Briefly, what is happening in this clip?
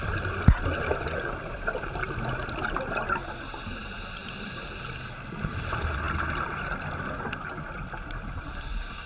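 Scuba regulator breathing heard underwater.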